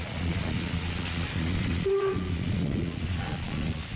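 Wind buffeting the microphone in a low, continuous rumble, with one short toot of a steam locomotive whistle about halfway through.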